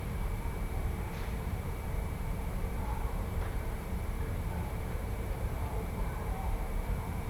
Ascolto il tuo cuore, città. I listen to your heart, city. Several chapters **SCROLL DOWN FOR ALL RECORDINGS** - Round midnight 4’33 almost silence” Soundscape
"Round midnight 4’33" almost silence” Soundscape
Chapter XLVIII of Ascolto il tuo cuore, città, I listen to your heart, city
Friday April 17th - Saturday 18nd 2020. Fixed position on an internal terrace at San Salvario district Turin, thirty eight/thirty nine days after emergency disposition due to the epidemic of COVID19. Same position as previous recording.
Start at 11:57:49 p.m. end at 00:02:12 a.m. duration of recording 4'33''.
Torino, Piemonte, Italia, 17 April 2020